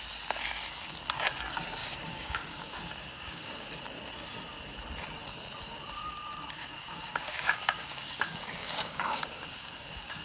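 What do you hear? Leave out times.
Metal spoon stirring and scraping thick porridge in an aluminium pot, with irregular clinks and scrapes against the pot's sides.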